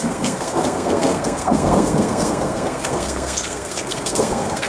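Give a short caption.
Steady rain falling, with scattered sharp drops.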